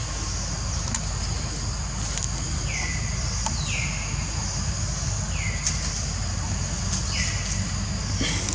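Insects droning steadily in a high-pitched outdoor chorus. Over it, a short falling call repeats about five times, each dropping and then levelling off. There are three sharp clicks, the loudest near the end.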